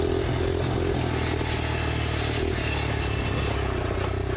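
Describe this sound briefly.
Pit bike engine running under way at a fairly even pitch, shifting up and down a little with the throttle, with occasional knocks and rattles from the bike over the bumpy dirt trail.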